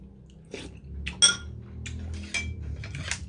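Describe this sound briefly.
A metal spoon clinking and scraping against a ceramic bowl of rice soaked in barley tea, about a dozen sharp, ringing clinks spread irregularly, with chewing between them.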